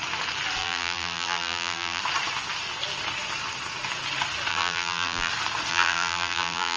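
Small turmeric-marinated fish frying in hot oil in a pan, a steady sizzle with light crackles and pops.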